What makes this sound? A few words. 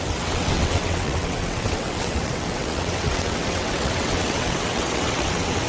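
stream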